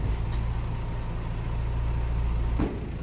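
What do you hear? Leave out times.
Heavy diesel earthmoving machinery running steadily under load.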